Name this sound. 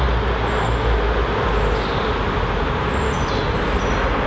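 ambience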